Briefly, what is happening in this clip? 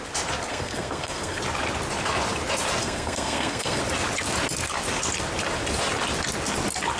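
Steady rain falling, with many small patters and clicks in it, while someone eats with chopsticks from a bowl.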